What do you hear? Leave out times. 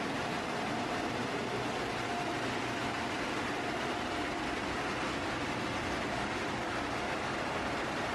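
Water sprays from the overhead gantry of a PDQ Tandem RiteTouch automatic car wash onto a car during a rinse pass, a loud, steady hiss of spray on the bodywork.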